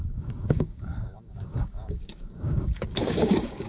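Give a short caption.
Handling noises on a bass boat deck: a run of knocks, taps and rustles as a caught bass is held over the landing net and the livewell is reached into, over a steady low rumble.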